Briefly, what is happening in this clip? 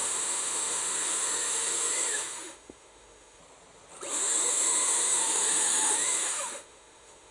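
Makita 36 V (2 × 18 V) brushless battery chainsaw cutting through a hard tea tree log.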